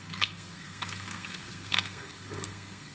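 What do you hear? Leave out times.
Wooden spoon stirring chopped zucchini and water in a large aluminium pot, with sharp knocks of the spoon against the pot.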